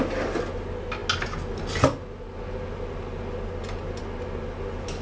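Clicks and clinks of small metal tools and chainsaw parts being picked up and handled on a workbench, a few sharp knocks in the first two seconds with the loudest about two seconds in. After that only a steady low hum, with a faint tick now and then.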